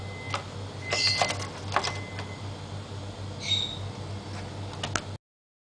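Peach-faced lovebird working at paper in its tray: a scatter of sharp clicks and scratchy rustles, with one short high chirp about three and a half seconds in. The sound cuts off suddenly near the end.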